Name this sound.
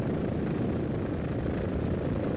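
helicopter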